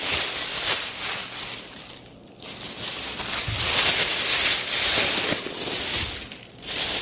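Thin clear plastic produce bag crinkling and rustling as it is handled and opened, with brief pauses about two and six and a half seconds in.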